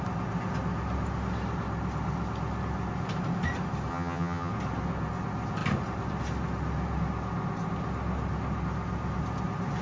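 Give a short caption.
A crab workboat's engine running steadily under way, with a few sharp clicks and clanks from wire crab pots being handled.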